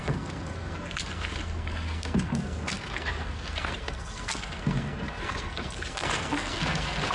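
Canoe paddles dipping and splashing in river water as a crew paddles, with irregular strokes and knocks against the hull over a steady low rumble.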